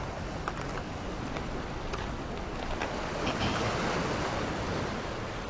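Surf washing and splashing against the jetty rocks, with wind buffeting the microphone: a steady rushing noise.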